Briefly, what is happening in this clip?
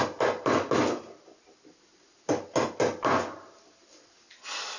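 Carving chisel tapped into hard zelkova (keyaki) wood for finishing cuts.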